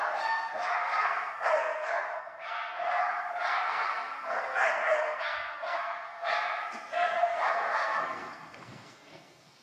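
A dog yelping and whining in a quick series of long, high-pitched cries, one after another, dying away about seven and a half seconds in.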